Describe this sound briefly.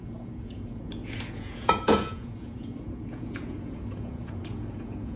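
Metal spoon and chopsticks clinking and scraping against a stainless steel bowl and ceramic dishes while eating, in irregular single clinks with pauses between them, some ringing briefly.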